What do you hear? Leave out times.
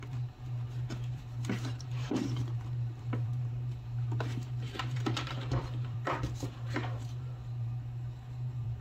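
Scattered light clicks and rustles of hands working satin ribbon around a cardboard tube and handling craft pieces, over a steady low hum.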